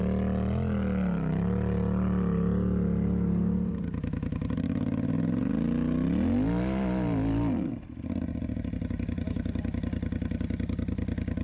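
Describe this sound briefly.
Off-road vehicle engine revving in repeated surges, its pitch rising and falling as it works up a steep dirt hill climb.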